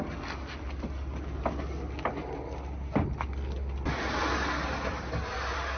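Plywood boards being loaded into the back of a van: a few knocks of wood on wood, the loudest about three seconds in, then a long scraping rush as a board slides across the van's load floor.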